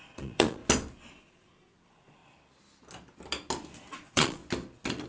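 Clicks and knocks of a brass doorknob being worked with a small tool pushed into its lock, as a locked bathroom door is picked open. Two sharp clicks about half a second in, then a run of clicks and knocks near the end.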